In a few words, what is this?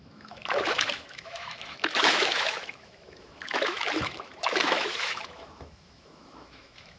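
fish splashing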